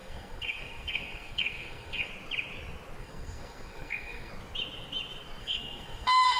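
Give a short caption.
A wild songbird calls outdoors over steady background noise.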